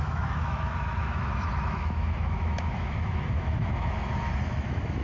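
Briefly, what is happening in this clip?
Wind buffeting the camera microphone in a steady low rumble.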